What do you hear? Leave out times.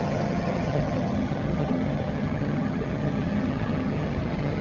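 An Indian Railways WAP-7 electric locomotive and its coaches rolling past close by: a steady rumble of wheels on rail.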